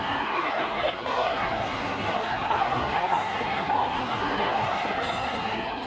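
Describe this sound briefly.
Basketball being dribbled and bouncing on a hardwood gym floor during live play, with shouting voices in a large, echoing gym.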